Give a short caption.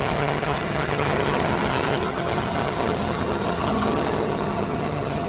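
A goods train passes close alongside on the next track, heard from a moving passenger train.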